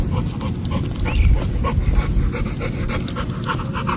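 XL American Bully dog panting in quick, even breaths, about three a second, cooling itself in the heat.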